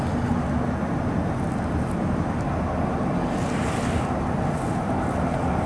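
Steady low rumbling background noise, with a brief hissing swell about three and a half seconds in.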